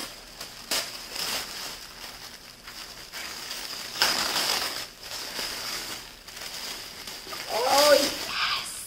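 Wrapping paper rustling and crinkling as a wrapped gift is opened, in a series of soft bursts, the loudest about three and a half to four and a half seconds in. A brief murmured voice comes near the end.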